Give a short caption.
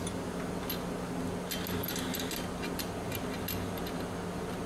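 Light metallic clicks and taps from a hinged stainless sanitary tack clamp and stainless steel tubing being handled and fitted together, coming in scattered clusters over a steady low hum.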